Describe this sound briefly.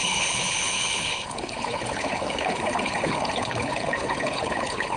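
Scuba diver breathing through a regulator underwater, in a slow regular cycle.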